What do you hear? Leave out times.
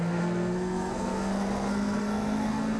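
Classic racing car's engine heard from inside the cockpit, pulling hard under acceleration.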